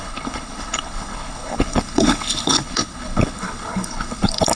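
Close-miked chewing of a mouthful of braised sauerkraut and meat, with soft mouth noises. About halfway through, a metal fork clicks sharply against a glazed clay bowl, twice.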